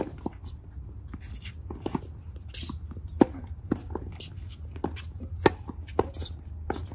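Tennis balls struck by racquets and bouncing on a hard court: a sharp pop every second or two, with fainter hits from neighbouring courts in between, over a steady low rumble.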